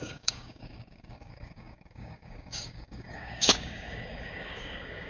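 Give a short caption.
A few scattered sharp knocks and scrapes over a low hiss.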